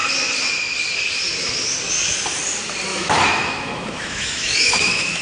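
Mardave V12 radio-controlled car's electric motor and gears whining, the pitch rising and falling as it speeds up and slows around the track. There is a sharp knock a little over two and a half seconds in and a lighter one about four and a half seconds in.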